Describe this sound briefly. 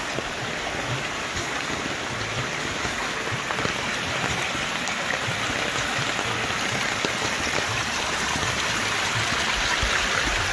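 PVC-and-stainless hydraulic ram pump beating regularly.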